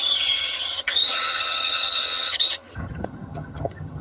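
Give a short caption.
Electric citrus juicer's motor whining high as the reamer spins under the pressed-down lid.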